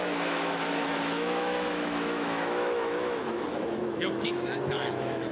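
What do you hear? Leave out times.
410 sprint car's V8 engine at racing speed on a dirt oval, its pitch rising and falling over and over as the throttle opens down the straights and lifts for the corners.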